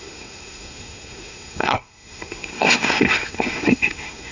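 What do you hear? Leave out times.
Handling noise.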